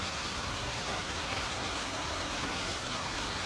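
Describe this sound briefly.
Distant fireworks giving a steady, rain-like crackling hiss of sparkling stars, with no distinct bangs.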